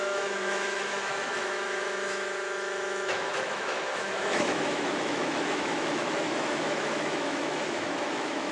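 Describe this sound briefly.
QFT5-20 semi-automatic hydraulic concrete block machine running through its cycle: a steady hydraulic whine with sharp metal clanks and knocks of the mould and pallets.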